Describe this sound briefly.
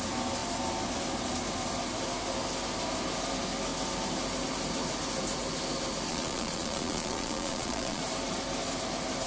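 CNC vertical turret lathe running, its table spinning a large steel forging while the tool turns the bore: a steady mechanical hum and hiss with a few steady tones.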